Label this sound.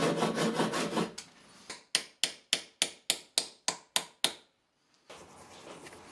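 saw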